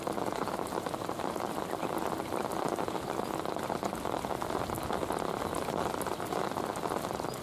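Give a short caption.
Steady rain falling, a dense patter of drops.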